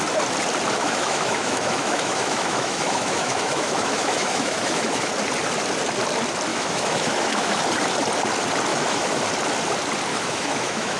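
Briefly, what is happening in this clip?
Fast stream water rushing over rocks, a steady noise.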